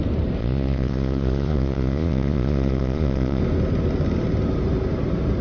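Airbus helicopter in flight, heard inside the cabin: loud, steady engine and rotor noise.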